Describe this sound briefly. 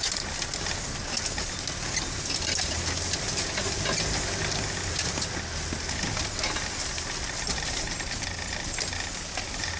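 Land Rover driving slowly over a rough bush track: a low, steady engine rumble with frequent clicks and rattles.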